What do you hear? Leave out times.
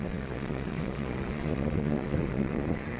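Wind rumbling steadily on the microphone of a moving vehicle, over the road noise of motorcycle traffic.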